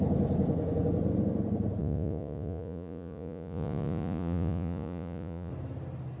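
Scania 770 S's V8 diesel engine pulling under load, heard from inside the cab as a steady low purr, with a brief rise in level about three and a half seconds in.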